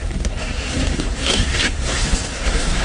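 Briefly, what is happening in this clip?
Rustling of squash leaves and vines, with handling and cutting noises as a large squash is cut off its vine.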